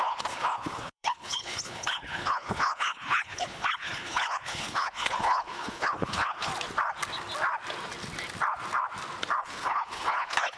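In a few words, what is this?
dog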